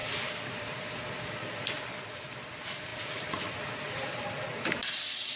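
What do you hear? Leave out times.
A few light clicks over a quiet background.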